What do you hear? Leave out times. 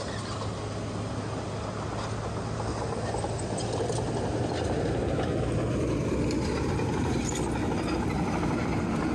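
The Cummins 5.9 diesel of a 1997 Dresser TD12-CXP crawler dozer running steadily.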